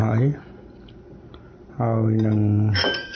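A metal spoon clinks and scrapes against a porcelain bowl in the last second, each strike leaving a brief thin ring. A voice talks before it.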